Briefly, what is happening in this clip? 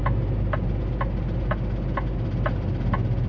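Tractor-trailer's diesel engine running, heard from inside the cab.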